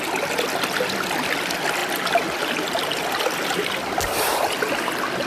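River water running steadily around a sluice box, with a single sharp knock about four seconds in.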